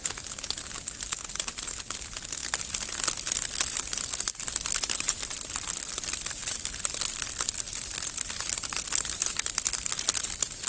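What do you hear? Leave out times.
Steady rain pattering: a dense, even stream of small drop ticks.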